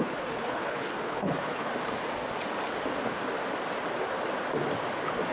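Steady outdoor hiss of river and open air, broken by three short knocks: one near the start, a louder one under one and a half seconds in, and one about four and a half seconds in.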